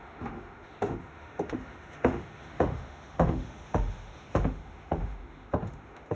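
Footsteps on wooden decking boards, an even walking pace of a little under two steps a second, each step a sharp knock.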